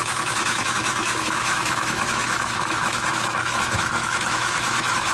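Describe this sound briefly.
Wet shaving brush whisking shaving cream round a lather bowl.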